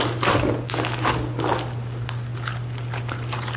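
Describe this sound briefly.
Lumpy clear-glue slime mixed with crushed jelly cubes being squeezed and kneaded by hand, giving an irregular run of crackling, squishing pops.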